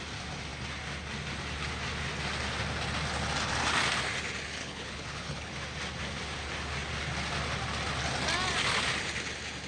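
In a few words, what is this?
fairground ride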